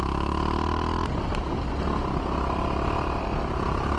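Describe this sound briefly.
A small dirt bike's engine runs under way as it is ridden along a trail.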